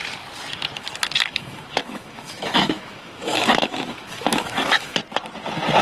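Camera handling noise: irregular scraping rustles and several sharp knocks and clicks as the camera is moved and gripped by hand.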